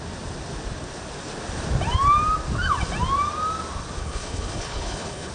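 Police boat siren giving three short rising whoops about two seconds in, each lasting well under a second. Underneath runs a steady rush of wind on the microphone and choppy waves.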